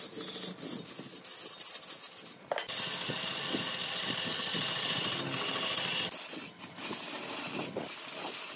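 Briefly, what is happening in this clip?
Wood being cut on a lathe: a turning tool rasping and scraping against the spinning blank, breaking off and starting again many times.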